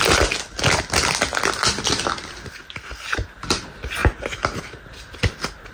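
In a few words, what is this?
foil wrapper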